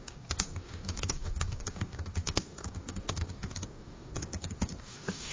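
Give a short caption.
Computer keyboard being typed on.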